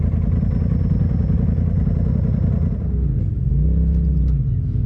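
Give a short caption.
Polaris RZR side-by-side engine running at crawling pace over rock ledges, with a steady low drone.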